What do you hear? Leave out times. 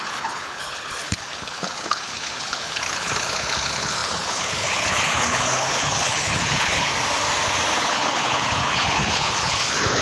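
Road traffic passing.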